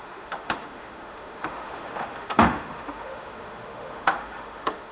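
Steel drawers of a Craftsman tool chest being shut and pulled open, with light metal clicks and clinks spread through. The loudest sound is a drawer sliding and banging about two and a half seconds in.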